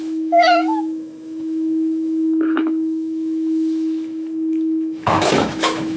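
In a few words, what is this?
cat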